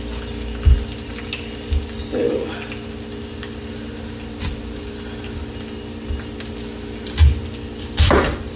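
Chef's knife slicing through an onion onto a cutting board, with a few sharp knocks of the blade on the board, the loudest near the end, over the steady sizzle of burger patties and bacon frying on an electric griddle.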